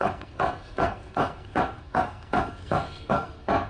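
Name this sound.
knocking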